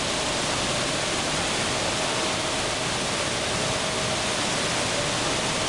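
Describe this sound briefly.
Sunflower seed hulling and sieving machinery running: a loud, steady, even rush of mechanical noise.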